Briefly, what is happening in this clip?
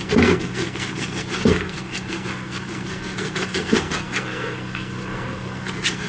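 Bristle brush scrubbing and dabbing oil paint onto a hard MDF board.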